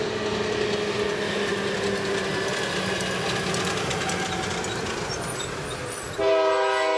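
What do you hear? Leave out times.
Diesel freight locomotives and a heavy road vehicle approach with a building engine rumble.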